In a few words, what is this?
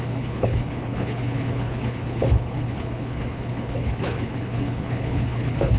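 knife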